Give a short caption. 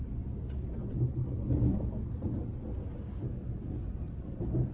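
Running noise inside an MTR West Rail Line train carriage in motion.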